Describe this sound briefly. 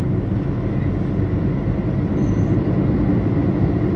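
Steady road and engine noise heard from inside a moving vehicle.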